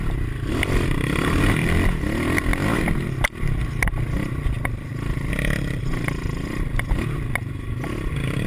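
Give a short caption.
Pit bike's small four-stroke single-cylinder engine revving up and down through the gears while riding a bumpy dirt trail, heard from a camera on the handlebars, with rattles and sharp knocks from the bike over the bumps.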